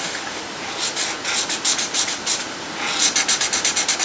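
Copic alcohol marker's chisel tip scratching over sketchbook paper in rapid back-and-forth shading strokes, several a second. The strokes begin about a second in, pause briefly, then come faster near the end.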